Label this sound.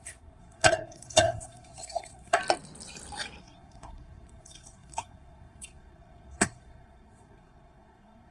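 boiling liquid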